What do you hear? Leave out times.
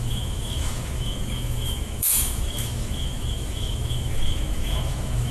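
A cricket chirping steadily in the background: a quick, even pulsing of a high tone.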